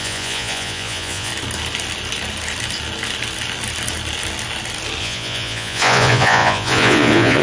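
A low, steady background hum, then, about five and a half seconds in, a hand plunging into a tub of plastic balls sitting in water: a sudden rattling of balls knocking together with water splashing.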